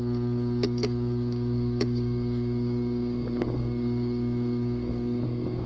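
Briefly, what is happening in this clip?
Hard drives with a physically damaged disk assembly running.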